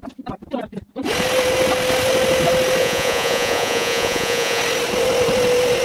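Red canister vacuum cleaner switched on a little over half a second in, then running steadily with an even motor hum.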